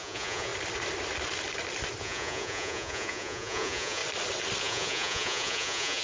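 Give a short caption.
Steady rushing hiss of gliding on cross-country skis: skis sliding over groomed snow, with wind across the microphone.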